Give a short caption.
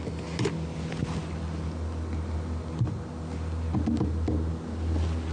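A few scattered clicks and taps of keys being pressed to enter a calculation on a calculator.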